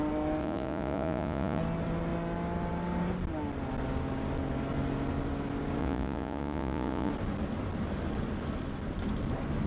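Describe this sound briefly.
BMW M3 E46's 3.2-litre straight-six with a Supersprint exhaust, heard from inside the cabin while it is driven hard on track.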